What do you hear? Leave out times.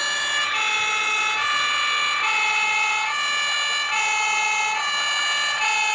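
Two-tone emergency siren from an RC model fire truck's sound module.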